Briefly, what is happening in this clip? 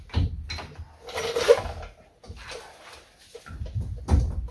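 Flathead screwdriver prying a brake caliper, pads still in it, off a Ram 1500's front rotor: metal-on-metal scraping and clicking in scattered strokes.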